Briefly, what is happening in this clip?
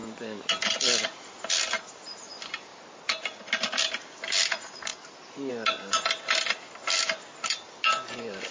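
Hand socket ratchet clicking in quick bursts of strokes while clutch pressure-plate bolts are snugged down lightly onto the flywheel, ahead of the final torque.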